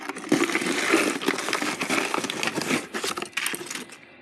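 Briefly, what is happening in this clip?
Loose costume jewelry being gathered up by hand: metal, glass and acrylic pieces clinking and rattling together, with plastic bags crinkling.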